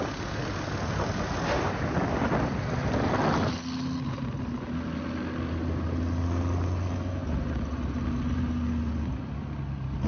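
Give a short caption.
Lamborghini Gallardo's V10 engine revving and accelerating.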